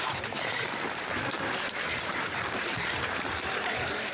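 Ice hockey play: a steady hiss of skates cutting the ice with frequent sharp clacks of sticks and puck.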